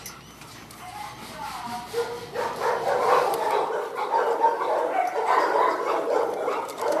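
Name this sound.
dog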